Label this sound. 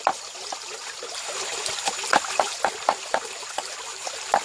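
cleaver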